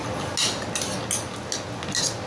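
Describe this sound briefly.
Fork and spoon clinking and scraping against a plate.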